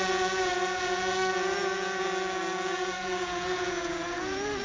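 Brushless motors and propellers of a Quadrysteria Mini Mamba V2 racing quadcopter, heard from its onboard camera, holding a steady high whine. Near the end they spool down in a falling glide as the quad lands and the throttle is cut.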